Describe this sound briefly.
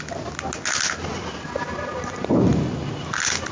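A plastic 3x3 Rubik's cube being turned fast by hand during a speedsolve: quick bursts of clicking, clacking layer turns, separated by short pauses.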